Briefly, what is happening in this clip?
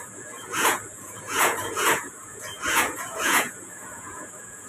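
Hands brushing and smoothing shirt fabric on a sewing table.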